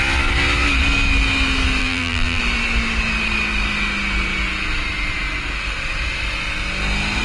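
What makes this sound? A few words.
motorcycle engine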